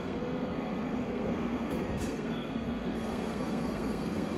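Train running through an underground station on steel rails: a steady, loud rolling rumble with a faint high wheel squeal that comes and goes.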